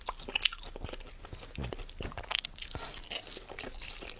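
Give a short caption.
A person biting into and chewing crunchy skewered spicy food close to a clip-on microphone.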